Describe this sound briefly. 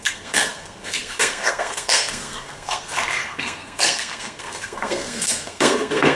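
Boiled lobster shell being cut with kitchen scissors and king crab shell being cracked and pulled apart by hand. About half a dozen sharp cracks and crunches, with softer rustling between them.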